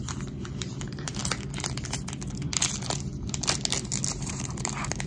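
Plastic wrapper of a sealed 1993 Score baseball card pack crinkling in the hands as it is worked open at its sealed edge, with irregular crackles throughout.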